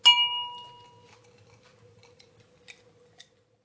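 A glass ding: one bright strike that rings out for about a second over a faint steady hum, followed by a couple of faint clicks.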